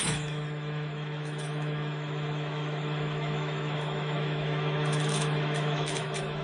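Pulsed TIG welding arc on copper: it strikes with a sharp crack about a third of half a second in, then runs as a steady low buzz at about 100 amps on fast pulse, with a few faint crackles.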